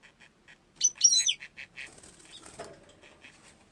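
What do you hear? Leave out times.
Budgerigars chirping.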